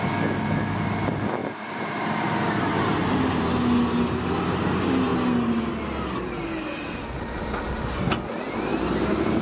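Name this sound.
wheel loader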